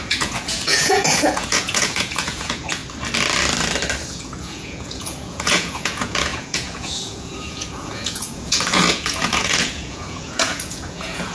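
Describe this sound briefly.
A metal fork scraping and clicking in a plastic cup of coleslaw.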